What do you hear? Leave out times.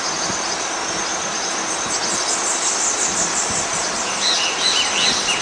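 Rainforest ambience.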